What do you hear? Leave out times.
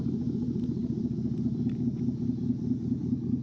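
GMC Sierra pickup truck's engine running at a steady idle.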